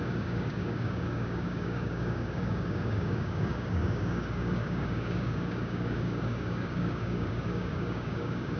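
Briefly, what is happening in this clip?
MBTA Green Line light-rail train running through a subway tunnel, heard from inside the car: a steady rumble of wheels on rail with a low motor hum.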